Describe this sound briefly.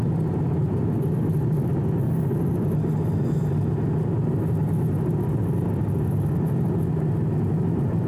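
Steady, loud low roar of an Airbus A350 airliner in cruise, heard inside the passenger cabin: engine and airflow noise.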